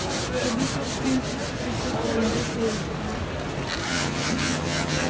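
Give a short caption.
Gritted abrasive scrub pad rubbed rapidly back and forth by hand over wet rimu tongue-and-groove boards, scrubbing off paint-stripper residue with a sprayed flusher rinse.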